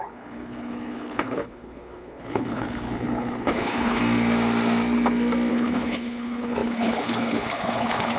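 Power Grind Pro centrifugal juicer running with a steady motor hum, grinding louder as a firm pear is pushed down the feed chute, loudest from about 4 to 7 seconds in.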